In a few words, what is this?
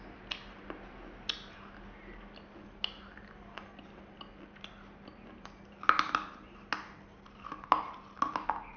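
chewing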